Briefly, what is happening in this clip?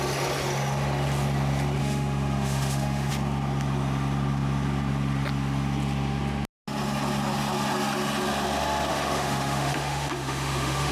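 Engine of a tracked stand-on compact loader running steadily under load while its chain trencher digs through soil, with scraping and clattering over the engine sound.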